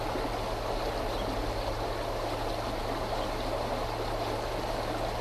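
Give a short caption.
A small shallow stream rushing steadily over stones.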